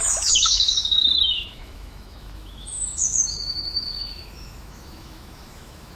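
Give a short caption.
Several small songbirds singing and calling.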